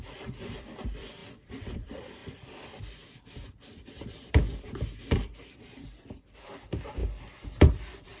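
Close rubbing and handling noises, fabric and objects scraping and shifting, broken by several sharp knocks, the loudest near the end.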